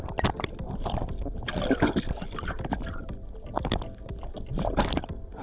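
Underwater water noise, gurgling with a steady low rumble, broken by many irregular sharp clicks and knocks.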